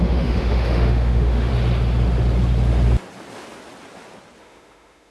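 Wind buffeting the microphone over the rush of water past a boat under way, loud and heaviest in the low end. It cuts off abruptly about two and a half seconds in, leaving faint sea noise that fades away.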